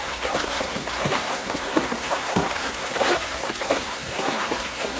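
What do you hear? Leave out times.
Shallow stream water running steadily over rocks.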